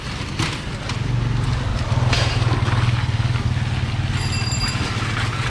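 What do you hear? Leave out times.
Street traffic ambience: a motorcycle passes with its engine running.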